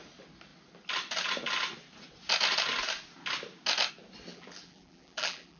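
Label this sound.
camera shutter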